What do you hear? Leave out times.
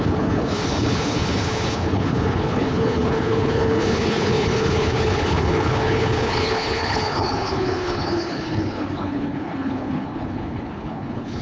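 An Alstom Coradia Polyvalent (Régiolis) TER multiple unit rolls past and away. Its running noise carries a steady whine that slides down in pitch as it recedes.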